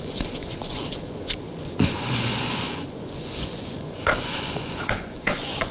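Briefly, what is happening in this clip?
A plastic kleicha mould knocked against the worktop to tap out the pressed, patterned cookie.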